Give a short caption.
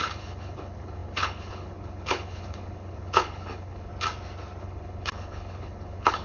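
Kitchen knife slicing a bell pepper on a wooden cutting board.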